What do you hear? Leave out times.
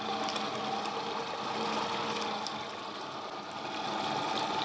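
Electric motor of a Grifo paste machine running steadily as its screw strains red capia peppers into paste: a continuous machine hum with faint scattered ticks.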